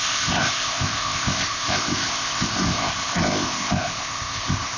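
Cauliflower rice frying in a pan with a steady sizzle while a spatula stirs it, with a few light scrapes and taps of the utensil against the pan.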